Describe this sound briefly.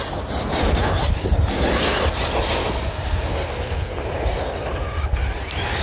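The brushless electric motor of an Arrma Outcast 6S RC truck whines in repeated bursts as the truck accelerates and runs over dirt, with rising and falling pitch on each burst. A steady low wind rumble on the microphone runs underneath.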